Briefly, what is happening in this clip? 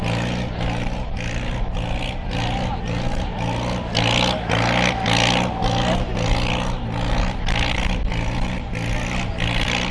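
Vintage Farmall farm tractor engine running at a steady idle.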